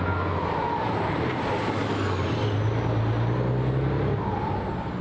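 Volvo truck tractor unit's diesel engine running steadily and loudly through its exhaust as it drives past, the engine note climbing slightly before easing near the end.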